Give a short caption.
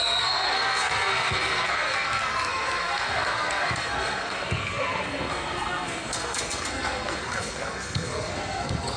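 Basketball game play in a gym: a ball bouncing on the hardwood floor again and again, with voices of players and spectators echoing in the hall. A few short high-pitched tones sound at intervals.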